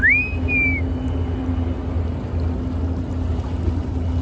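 Small boat motor running steadily: a low hum with one steady tone above it. In the first second a short whistle-like call rises and then falls.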